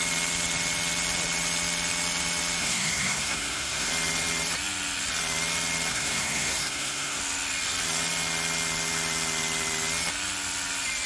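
DCK KRH20V-26 20V brushless cordless SDS rotary hammer drilling into layered stone, a steady hammering drone with a high motor whine. It dips briefly in pitch several times as the bit bores a deep hole, almost the full length of the bit.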